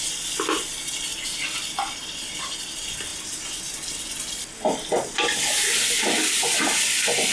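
Spiced jackfruit pieces and yogurt sizzling in an oiled pan while being stirred, the spoon scraping and knocking against the pan. The sizzle grows louder about halfway through and stops suddenly about a second before the end.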